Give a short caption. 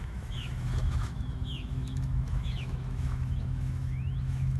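Scissors snipping through plastic snake netting.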